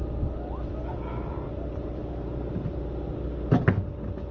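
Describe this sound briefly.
Boat engine running with a steady drone.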